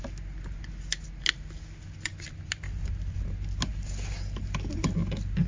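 Scattered light clicks and taps as a new diesel fuel filter and its locking ring are handled and fitted onto the filter head, over a faint steady low hum.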